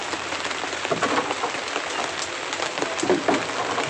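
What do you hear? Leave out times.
An even hiss with scattered crackles and clicks.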